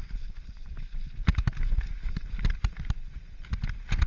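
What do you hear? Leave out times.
Mountain bike jolting down a rough, muddy, snowy trail: an irregular stream of knocks and rattles over a low rumble.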